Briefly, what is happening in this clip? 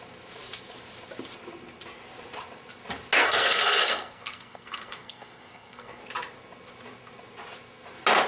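Kitchen clatter as ingredients go into a steel pot of milk on the stove: scattered clinks and knocks of jars, containers and the metal pot.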